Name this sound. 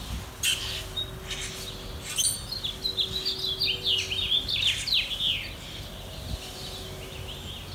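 bird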